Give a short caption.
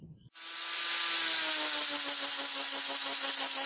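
Electric angle grinder with an abrasive disc grinding the edge of a rusted steel sword blade: a steady high whine with hiss, its pitch sagging whenever the disc is pressed into the steel. A few light knocks come before it starts.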